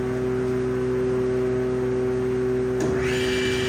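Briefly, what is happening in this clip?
An electric power tool or workshop machine motor running steadily with a pitched hum.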